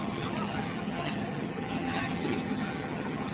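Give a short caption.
Players calling and shouting across an outdoor football game, with occasional sharp ball kicks, over a steady low hum.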